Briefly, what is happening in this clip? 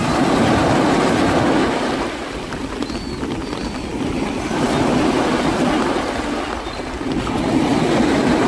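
Sea waves surging onto a shore.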